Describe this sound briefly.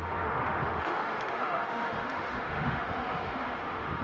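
Wind buffeting the microphone of a camera mounted on a mountain bike, over the rolling noise of the bike's tyres.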